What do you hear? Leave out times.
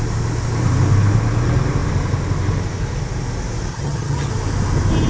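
British Rail Class 03 diesel shunter's engine running with a steady low drone as the locomotive moves slowly.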